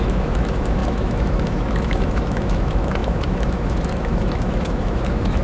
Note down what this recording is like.
water dripping from a rock, gushing of the wupper river, the city, the country & me: april 26, 2013